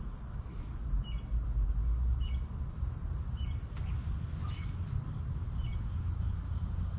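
Outdoor pond-side ambience: a short, high chirp repeats about once a second over a low rumble and a steady thin, high whine.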